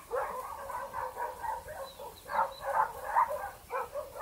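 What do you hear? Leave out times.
Dogs barking, faint, in a long run of quick short barks with brief pauses.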